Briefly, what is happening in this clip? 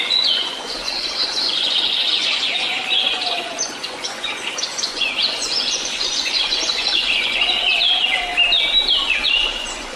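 Songbirds singing.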